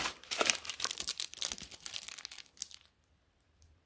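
Small clear plastic bags of square resin diamond-painting drills crinkling as they are picked from a pile and handled: rapid, irregular crackling for about three seconds that then stops.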